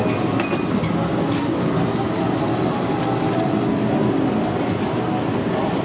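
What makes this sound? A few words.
kitchen ambience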